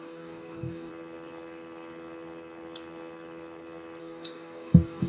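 Steady electrical hum made of two constant tones, with a few faint clicks and two short low thumps near the end.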